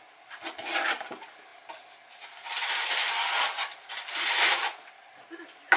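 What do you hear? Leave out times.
A cardboard hair-dye box and plastic dye bottle being handled at a sink: irregular rustling, rubbing and scraping.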